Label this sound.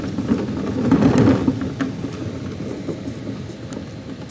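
wheelie bin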